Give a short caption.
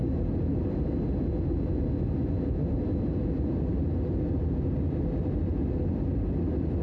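Steady cabin noise of a jet airliner on its landing approach, heard at a window seat by the engine: a deep, even rumble of the engines and rushing air that does not change.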